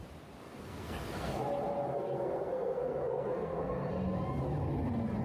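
Rushing water and wind buffeting the phone's microphone on a whitewater raft ride, with riders' voices calling out without clear words over it.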